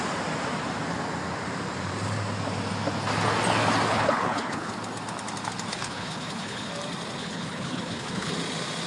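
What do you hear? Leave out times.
Road traffic noise: a steady rush of cars on the road.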